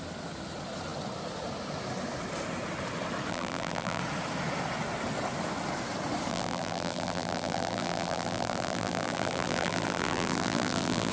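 Mountain stream rushing over rocks: a steady noise that slowly grows louder.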